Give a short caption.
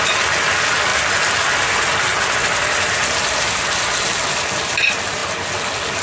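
Beef stir-frying in sauce in a nonstick wok: steady sizzling while a spatula stirs.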